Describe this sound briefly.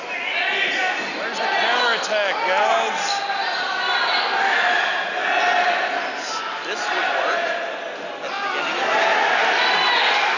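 Players' voices calling across a gymnasium, with dodgeballs bouncing and striking the hard court floor a few times, echoing in the hall.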